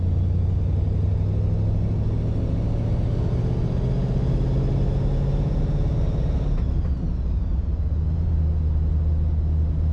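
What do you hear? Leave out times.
1948 Mercury station wagon's 239 cubic inch flathead V8 pulling away through its three-speed gearbox.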